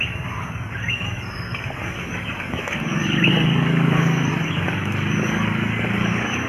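Outdoor background with faint bird calls. A low steady hum comes in about two and a half seconds in.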